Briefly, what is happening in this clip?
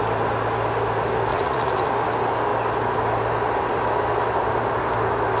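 Steady low drone of an ST43 (Romanian-built 060DA) diesel-electric locomotive's V12 diesel engine running under load, with a constant low hum and higher steady tones above it.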